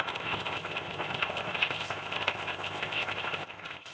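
Thick tomato sauce bubbling in a pot, with irregular small pops of bursting bubbles over a low steady hum. It cuts off suddenly shortly before the end.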